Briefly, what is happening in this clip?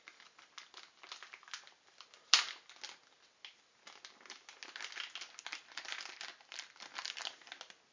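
Clear plastic packaging bag crinkling and crackling as a fabric camera neck strap is unwrapped and pulled out of it.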